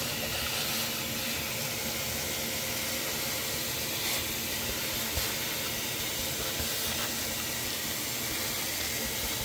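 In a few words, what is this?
vacuum cleaner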